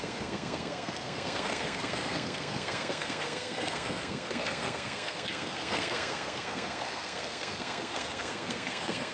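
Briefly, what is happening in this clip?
Wind buffeting the microphone over a choppy sea, with a steady wash of waves and water splashing.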